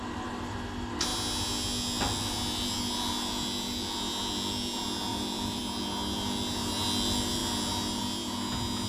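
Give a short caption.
Planoprint 50 plate exposure unit running with a steady electric motor hum.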